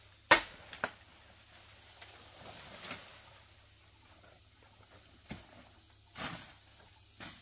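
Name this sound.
knocks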